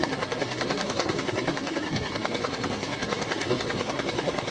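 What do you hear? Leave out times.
Motorboat engine running steadily, a fast even chugging heard from on board.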